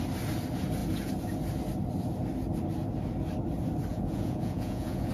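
Steady low room hum with faint, light rustling about one and a half to three and a half seconds in.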